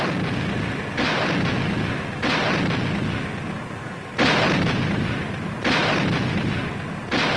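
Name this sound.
anti-aircraft gun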